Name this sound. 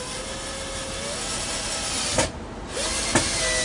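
drill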